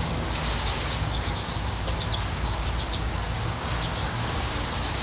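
Small birds chirping faintly, many short high chirps scattered throughout, over a low steady outdoor rumble.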